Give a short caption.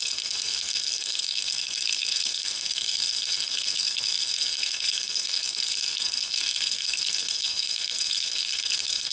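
Underwater ambience: a dense, steady crackle and hiss of snapping shrimp and moving water, made of countless tiny clicks.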